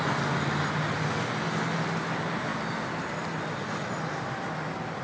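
Steady city road traffic: vehicle engines running together as one continuous noise with a low engine drone.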